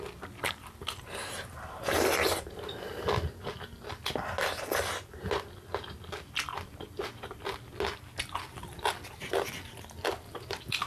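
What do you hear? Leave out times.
Close-up eating sounds.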